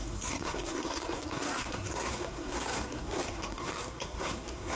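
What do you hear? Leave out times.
Potato chip being bitten and chewed close to the microphone.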